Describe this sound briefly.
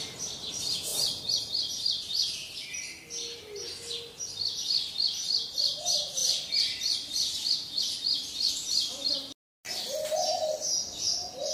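Birds chirping in rapid high trills.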